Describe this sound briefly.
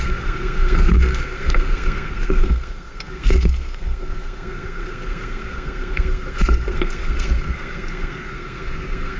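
Specialized Demo 8 downhill mountain bike descending a rough dirt trail: wind rumbling on the microphone, tyres running over dirt, and frequent rattles and knocks from the bike over bumps.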